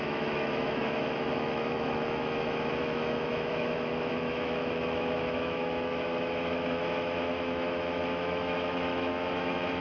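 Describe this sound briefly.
Motorcycle engine running at cruising speed on the open road.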